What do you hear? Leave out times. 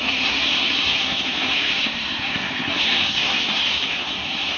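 A stationary diesel engine runs steadily with a fast, even knock, driving a circular saw bench whose blade rips a split wadang log lengthwise into planks. The hiss of the blade cutting the wood swells and eases several times as the timber is pushed through.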